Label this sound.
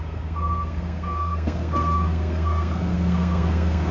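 train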